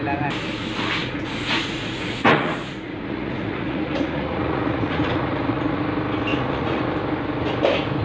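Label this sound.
machine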